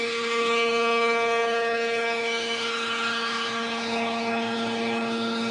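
A 3/4 hp shaper spinning a raised-panel cutter at about 7,000 RPM, with a steady high whine, as a test panel is hand-fed through it. The hiss of the cutter taking wood sets in just after the start and is strongest in the middle. The pass is fed a little too slowly and leaves a slight burn on the end.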